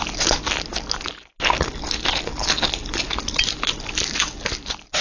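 Crunchy chewing, as of someone eating something crisp: two long runs of many small crackling bites with a brief pause about a second in, then a short whoosh near the end.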